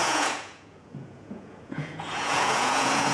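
Corded electric drill boring pilot holes through 12 mm MDF. It runs, stops about half a second in, then starts again about two seconds in and runs on, louder.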